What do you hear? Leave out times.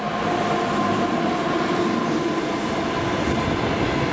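EP2K DC electric locomotive and express passenger coaches running past at speed, with a steady rolling noise of wheels on rail.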